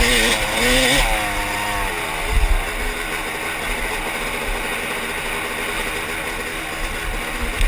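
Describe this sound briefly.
Yamaha motocross bike engine, heard from a GoPro on the rider while riding a dirt trail, revving up and falling back again and again with the throttle, with wind buffeting the microphone.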